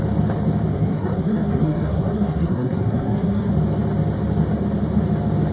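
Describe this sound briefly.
Car engine idling steadily, a low, even hum with no revving.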